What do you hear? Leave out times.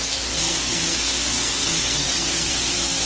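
A Stanley pressure washer runs steadily while its turbo tip blasts a jet of water onto face brick. The sound is a continuous loud hiss of spray over the pump's hum.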